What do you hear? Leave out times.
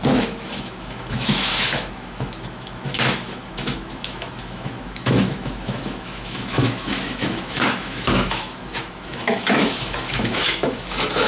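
Cardboard shipping box being opened by hand: a knife cutting packing tape, tape tearing, and the cardboard flaps scraping and knocking. The sounds come in irregular sharp knocks and short rasps.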